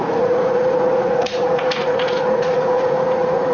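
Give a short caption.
A vacuum dust extractor drawing air through a perforated downdraft sanding table switches on, its motor rising to a steady whine.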